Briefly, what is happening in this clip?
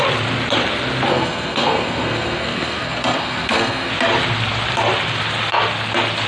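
Chicken and mixed vegetables stir-frying in a pan: a steady sizzle.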